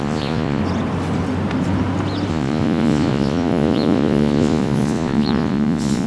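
Outdoor ambience: a steady low hum, with a few short, high bird chirps scattered through it.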